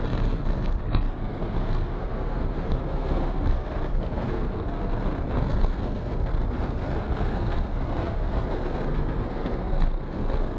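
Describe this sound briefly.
Steady rushing wind and road noise buffeting the microphone of a camera mounted on a moving motorcycle at cruising speed, with no clear engine note above it.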